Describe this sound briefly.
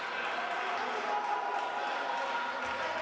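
Indoor handball play: the ball bouncing on the court floor amid a steady hubbub of players' and spectators' voices.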